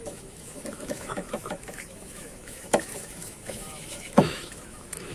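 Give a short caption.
Steel tumblers knocked down on a wooden table.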